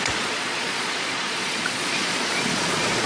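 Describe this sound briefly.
Sharp knocks of a stone striking a fresh coconut shell half resting on a log, cracking it into smaller pieces.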